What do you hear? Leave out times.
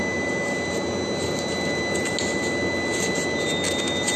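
Steady room hiss with a faint, thin high whine. Over it, a packaged tempered glass screen protector and a foam packing tray are handled.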